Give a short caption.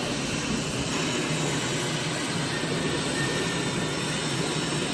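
Lockheed Martin F-35A Lightning II's jet engine running at ground idle with the jet standing still.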